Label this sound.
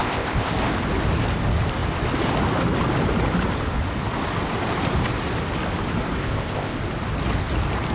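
waves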